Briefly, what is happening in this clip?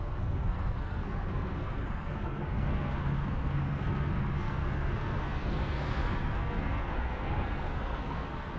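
Steady road-traffic noise from cars on the adjacent multi-lane street, with rumbling wind noise on a GoPro action camera's microphone while cycling.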